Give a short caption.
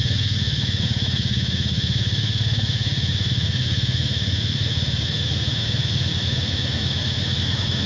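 Steady high-pitched insect chorus droning without a break, over a low steady hum.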